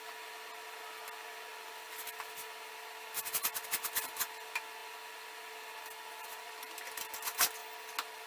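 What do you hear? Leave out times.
Workshop handling of a clamp and a wooden disc on a glued-up wood urn: scattered knocks and clicks.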